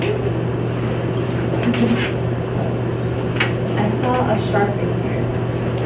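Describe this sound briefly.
Steady low room hum with scattered short clicks, taps and scrapes of a whiteboard marker and eraser working on the board.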